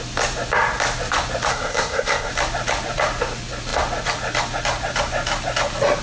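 Chef's knife chopping green onions on a wooden cutting board: a steady run of knocks, about three a second, as the blade hits the board.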